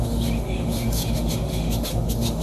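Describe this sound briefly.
A steady low hum, with a rapid, irregular run of faint high clicks and crackles over it.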